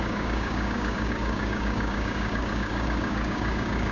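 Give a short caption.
Diesel engine of an old tracked hydraulic excavator running steadily as it digs, with a constant low throb and no revving.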